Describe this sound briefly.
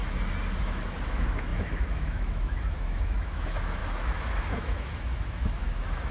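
Large multi-jet fountain spraying and splashing, a steady rushing water noise that swells now and then, with wind rumbling on the microphone.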